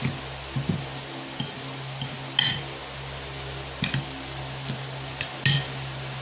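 A metal fork clinking and scraping against a ceramic bowl while mixing tuna with crushed crackers: about a dozen irregular knocks, the loudest about two and a half and five and a half seconds in, stopping about five and a half seconds in. A steady low hum runs underneath.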